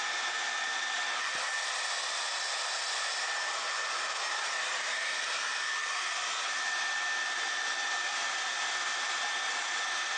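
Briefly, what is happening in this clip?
Handheld hair dryer running steadily: a constant rush of air with a steady high whine through it.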